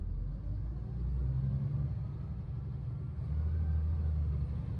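The Renault PR100.3 bus's Renault MIPR 06.20 six-cylinder 9.8-litre turbocharged diesel pulling under load, heard from inside the cabin, with a rising whine over the engine note. About three seconds in the note dips and drops in pitch as the ZF 5HP500 five-speed automatic shifts up, then it pulls hard again.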